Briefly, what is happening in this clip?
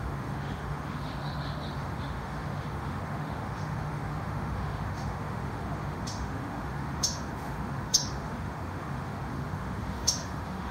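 Backyard birds chirping.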